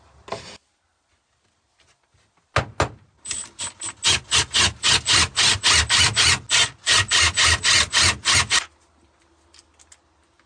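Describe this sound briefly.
Clicks and knocks of a plastic bit case being opened.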